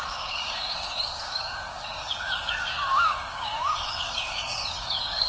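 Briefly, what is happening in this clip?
Mixed chorus of birds singing and calling.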